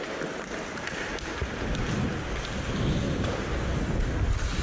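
Wind rumbling on a helmet-mounted action camera's microphone as a referee skates, over the steady hiss of skate blades on the ice; the rumble grows stronger after about two seconds. A few sharp clicks of sticks and puck are heard.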